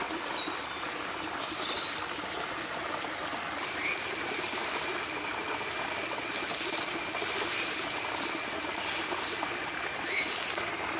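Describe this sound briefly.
Outdoor ambience of steady running water, with a few short bird chirps and a thin, high steady whine above it.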